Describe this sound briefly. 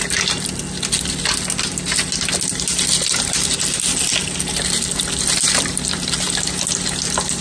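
Dried pork skin pellets frying in hot oil, with irregular crackling and popping as they puff up, over a steady low hum.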